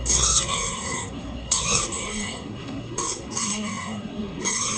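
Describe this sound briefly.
Squeaky-toy sounds played through a laptop speaker.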